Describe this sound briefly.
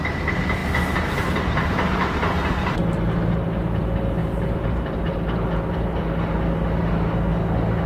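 Steady low mechanical rumble of heavy engines.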